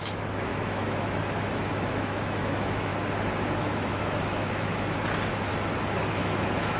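Steady vehicle rumble with a constant low hum, opened by a couple of sharp clicks.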